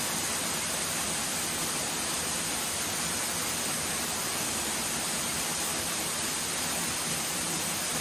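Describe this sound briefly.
Steady hiss and splash of a thin curtain waterfall dropping off a rock overhang onto stones and a shallow pool, heard from behind the falling water.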